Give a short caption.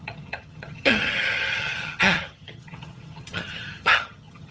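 A man's wheezing, breathy laughter in unpitched gasps.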